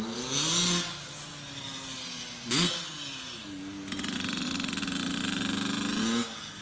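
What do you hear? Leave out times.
Yamaha YZ85 two-stroke dirt bike engine.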